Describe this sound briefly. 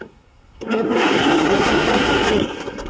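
Troy Bilt Bronco lawn tractor's Kohler Courage engine being restarted.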